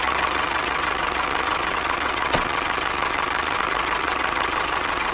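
Small electric motors of a miniature DIY model tractor and belt-driven mini flour mill running steadily, a fast, even buzzing whir with a steady high whine. A single sharp click about two and a half seconds in.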